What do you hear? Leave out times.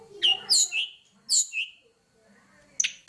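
Hill blue flycatcher calling and singing: a varied string of sharp high chirps, whistles and short, fast trills, many notes sweeping down in pitch.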